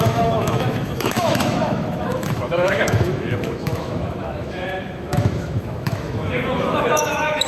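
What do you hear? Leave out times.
Volleyballs being struck and bouncing on the court in a large indoor arena, sharp hits scattered through, over indistinct voices of players.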